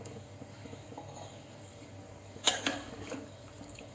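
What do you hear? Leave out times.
Steel ladle stirring watery drumstick and potato curry in a metal pan, liquid sloshing faintly.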